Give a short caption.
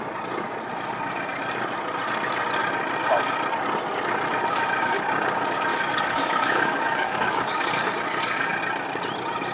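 A steady mechanical whine made of several fixed high tones, with scattered clicks and a few short high chirps over it.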